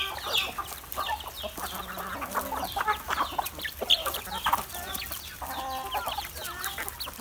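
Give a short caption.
Chickens clucking: many short, overlapping calls that go on irregularly, a few of them louder.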